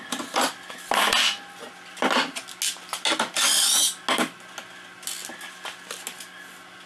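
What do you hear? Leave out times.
Water sloshing as thin wooden strips are swished about in a plastic tub, soaking them for bending.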